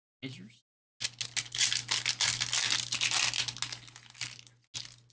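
A trading-card pack wrapper being torn open and crumpled in the hands: a dense crinkling starts about a second in and runs for about three and a half seconds, with a brief rustle just before the end.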